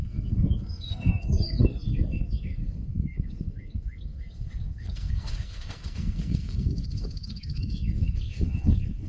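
Many small birds chirping in short, rapid calls, with a buzzy trill about seven seconds in, over a loud, irregular low rumble.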